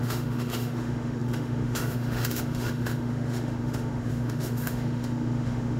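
A small knife cutting through a raw green bell pepper held in the hand, slicing it into rings: a run of faint, crisp, irregular cuts. A steady low hum runs underneath.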